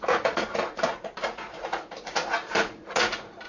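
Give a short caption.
Metal rotisserie spit and wire lift tool clinking and scraping against the inside of a toaster oven: irregular clicks and knocks.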